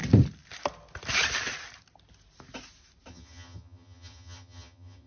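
Rustling and crinkling of a thick, plastic-film-covered diamond painting canvas being turned over and bent by hand, loudest about a second in, then a few faint ticks as it settles.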